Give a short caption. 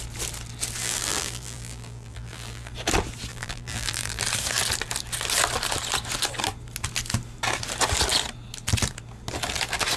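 Foil wrappers of trading card packs being torn open and crinkled in irregular bursts, with the cards inside being handled.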